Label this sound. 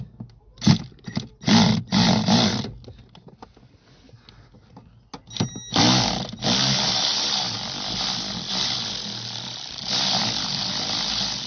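cordless ratchet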